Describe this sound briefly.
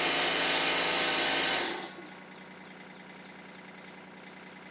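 Air compressor running steadily with a loud motor drone and airy hiss.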